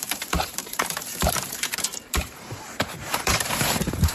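Hatchet chopping a hole through thin river ice: about six sharp strikes, roughly a second apart, as the blade bites into ice and snow.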